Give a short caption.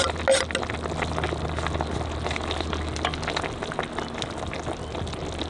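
Beef-and-vegetable stew simmering in a kazan over a wood fire.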